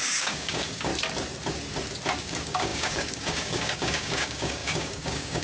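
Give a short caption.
Two-foot-gauge steam locomotive blowing off steam with a steady loud hiss.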